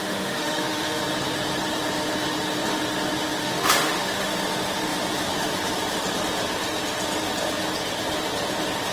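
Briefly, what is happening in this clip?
Electric ginger-slicing machine running with a steady motor hum.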